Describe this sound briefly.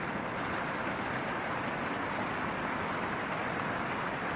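Steady rush of water pouring over the Venta Rapid (Ventas rumba), the broad, low waterfall on the Venta River at Kuldīga, running high across its whole width.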